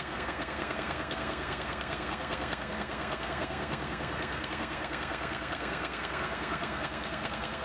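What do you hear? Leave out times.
Worn Chevy small-block V8 in a Farmall tractor idling steadily; its builder jokingly calls it a seven-cylinder.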